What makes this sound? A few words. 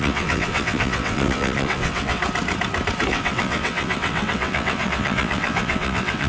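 tractor engine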